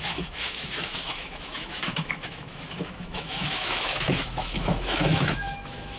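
Corrugated cardboard flaps being bent and folded in by hand: rustling, scraping rubs with several sharp knocks, busiest in the second half.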